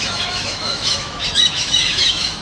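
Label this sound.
parakeet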